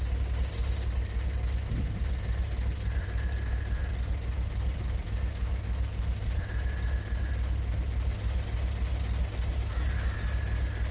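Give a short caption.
Narrowboat diesel engine running steadily, a low, even rumble.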